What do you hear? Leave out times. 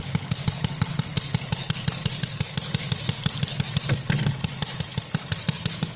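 A small engine running steadily, with a regular pulsing beat that does not change.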